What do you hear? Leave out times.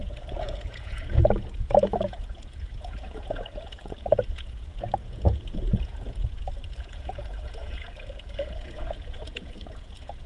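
Muffled underwater sound of snorkelling recorded below the surface.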